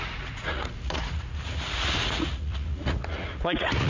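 Feet scuffing on artificial turf with a few short, sharp knocks as a ground ball bounces in and is caught in a Mizuno Franchise baseball glove. A man starts to speak near the end.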